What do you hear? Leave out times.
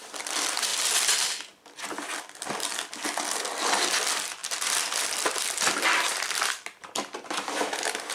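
Plastic Lego parts bags crinkling and rustling as they are handled and pulled out of the cardboard box.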